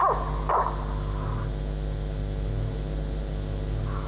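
Steady low hum, broken by two short, loud chirps that fall in pitch, about a quarter and three-quarters of a second in. Near the end a rushing jet noise begins to build as a BAE Hawk T1 of the Red Arrows closes in.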